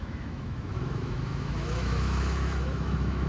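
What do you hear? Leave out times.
Road traffic.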